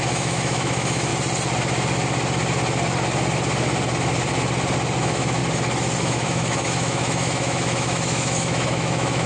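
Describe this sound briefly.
A band sawmill running steadily, its band blade sawing lengthwise through a large log, over a constant drone from the mill's drive.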